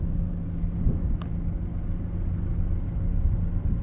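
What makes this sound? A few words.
engine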